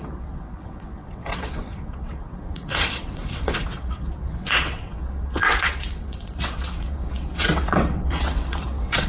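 Footsteps crunching over debris: about a dozen irregular sharp crunches, the loudest a little past the middle.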